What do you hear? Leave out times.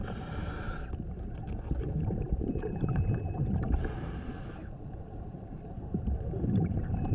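Scuba regulator breathing heard underwater.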